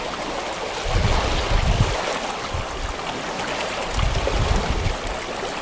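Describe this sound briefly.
Small waves lapping at a pebble shore.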